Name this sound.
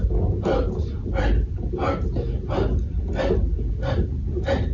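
breathing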